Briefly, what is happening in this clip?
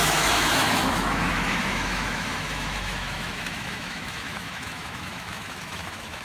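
A car passing by on a wet road.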